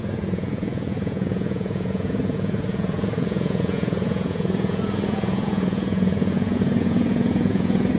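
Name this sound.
engine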